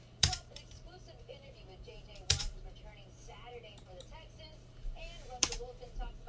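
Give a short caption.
Computer keyboard keys pressed one at a time.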